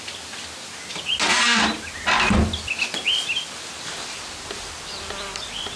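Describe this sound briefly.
Wooden knocks and heavy thumps of cut log sections being set into a window frame.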